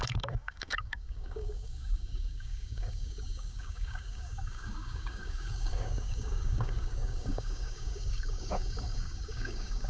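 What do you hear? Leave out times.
Sea water heard underwater: a muffled low rumble with scattered small clicks and crackles.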